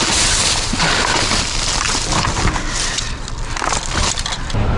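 Plastic trash bags rustling and crinkling in irregular crackles as gloved hands rummage through a dumpster. About four and a half seconds in, a low steady rumble comes in.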